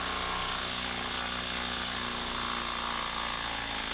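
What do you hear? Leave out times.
Kobalt 24-volt brushless quarter-inch hex impact driver running in reverse under heavy load, hammering to back a 4.5-inch screw out of a wooden stump.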